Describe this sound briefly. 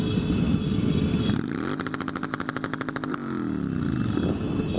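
Motorcycle engines of a slow group ride, the rider's own Honda running close to the microphone amid many other bikes.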